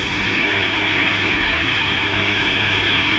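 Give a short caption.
Jigsaw cutting a curve through a wooden board, its motor and blade running steadily.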